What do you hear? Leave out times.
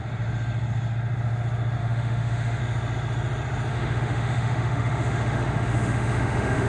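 WDP4D diesel locomotive with its EMD 16-cylinder two-stroke engine approaching under power with a passenger train, a steady low engine drone and rising wheel-on-rail noise growing louder as it nears.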